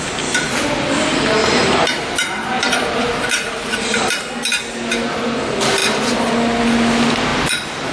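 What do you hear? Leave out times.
Irregular clicks and knocks as a terminal-box cover is fitted back onto an electric motor and screwed down with a screwdriver.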